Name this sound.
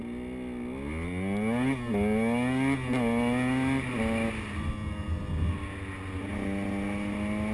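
motorcycle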